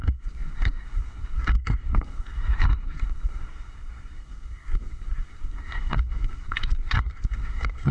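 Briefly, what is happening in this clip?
Downhill mountain bike running fast over a rocky trail: steady wind rumble on the microphone, with frequent sharp rattles and knocks as the tyres and bike hit rocks and bumps.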